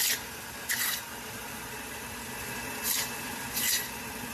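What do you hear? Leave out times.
Meat band saw running with a steady hum.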